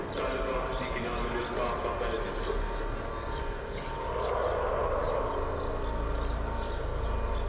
Triq San Girgor, Żejtun, Malta - prayer and procession in the streets
sound of prayer during a procession, amplified by many permanent speakers in the strests.
(SD702, DPA4060)
7 April 2017, 18:10